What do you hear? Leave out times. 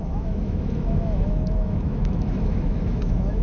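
Steady low road and engine noise heard inside a moving car's cabin, with faint voices now and then.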